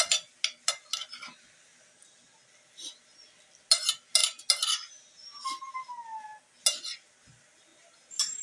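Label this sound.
cutlery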